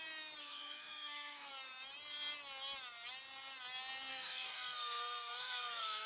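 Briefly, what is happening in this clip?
Makita 18-volt cordless die grinder with a thin 3-inch metal cutting disc cutting through steel chain links: a loud high whine whose pitch dips and wavers as the disc bites into the steel.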